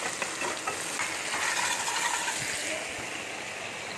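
Chunks of meat and potato frying in oil in a metal kadai, a steady sizzle, with a sharp click of the metal spatula against the pan about a second in.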